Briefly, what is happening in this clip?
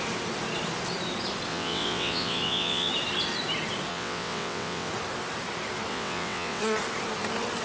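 Steady hum of a honeybee colony, many bees in flight around a hive opened for inspection.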